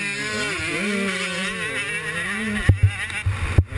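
KTM 125 two-stroke motocross engine revving, its pitch rising and falling with the throttle. About three seconds in it drops to a lower note under a run of sharp knocks and buffeting.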